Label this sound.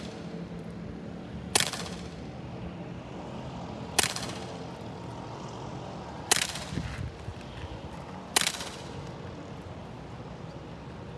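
airsoft pistol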